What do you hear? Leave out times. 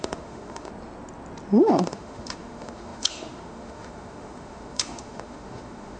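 Close mouth sounds of someone chewing a bite of a Magnum Pink Pomegranate ice cream bar, with a few sharp crackles from its pink chocolate coating.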